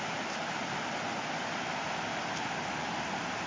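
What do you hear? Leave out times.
Shallow rocky stream rushing over boulders: a steady, even rush of water.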